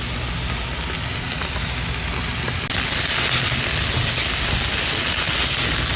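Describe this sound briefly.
Diced shrimp and onions sizzling in a nonstick frying pan while a silicone spatula stirs them.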